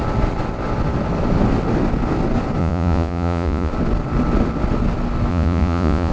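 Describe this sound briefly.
Motorcycle engine running steadily while riding, with road and wind noise.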